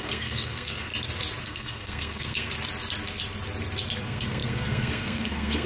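Besan-battered boiled potatoes deep-frying in hot oil in an iron kadhai over a high flame: a steady sizzle with many small crackles and pops.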